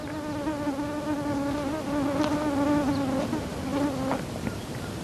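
A flying insect buzzing close by: a steady hum that wavers slightly in pitch and stops about four seconds in, with one short tick partway through, over a faint steady hiss.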